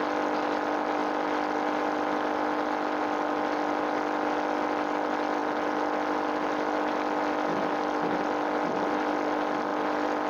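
Steady hum of a small motor, holding several fixed tones at an even low level.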